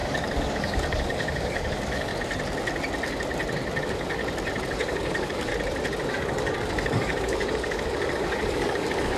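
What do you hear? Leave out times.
Live-steam model train running along the track, a steady rattling run with a fast fine rhythm.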